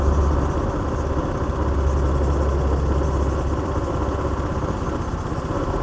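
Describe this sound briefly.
An engine running steadily: a low rumble that rises and falls in strength under an even hum.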